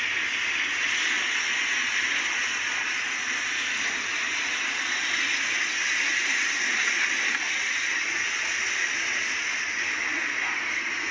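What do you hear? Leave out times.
High-pressure water jet from a washer hose hissing steadily as it sprays a tipper truck's steel body and wheels.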